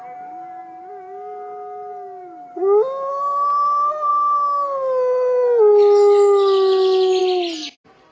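Grey wolves howling: long, held notes at two different pitches overlapping. The louder howl jumps up in pitch about two and a half seconds in, steps down lower about three seconds later, and cuts off abruptly near the end.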